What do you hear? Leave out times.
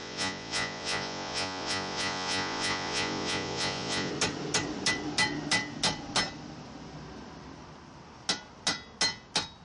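A hammer tapping a brake pad retaining pin into a 2005 VW Touareg's rear brake caliper, with sharp metal-on-metal strikes that ring.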